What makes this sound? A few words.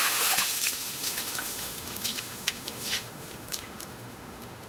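pool water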